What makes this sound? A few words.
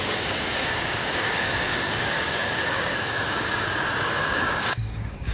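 noise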